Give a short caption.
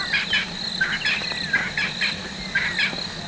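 Insects, crickets by their steady trill, keep up an even high-pitched drone.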